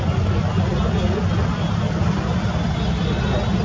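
Steady low outdoor rumble with faint voices of people in the background.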